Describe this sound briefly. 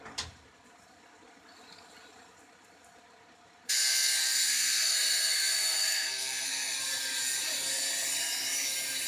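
Angle grinder cutting metal on a wooden garage door.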